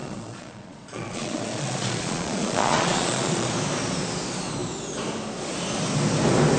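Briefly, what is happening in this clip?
High-speed PVC roller shutter door running through a close-and-open cycle, its drive motor and rolling fabric curtain making a steady mechanical whir.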